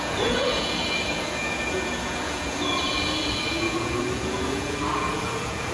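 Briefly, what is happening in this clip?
JR 201 series electric train running past and pulling away.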